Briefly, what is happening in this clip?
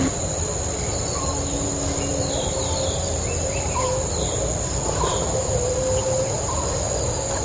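Steady high-pitched drone of insects.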